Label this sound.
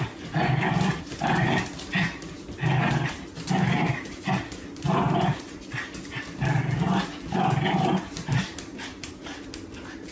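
dog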